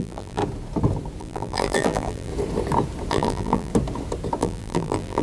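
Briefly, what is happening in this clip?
Plastic wiring connectors and wire looms being handled and pushed onto a washing machine's display circuit board.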